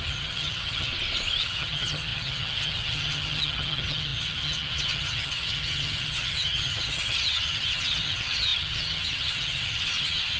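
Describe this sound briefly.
Large migrating flock of American robins calling, a dense chorus of many overlapping high calls over a steady low rumble.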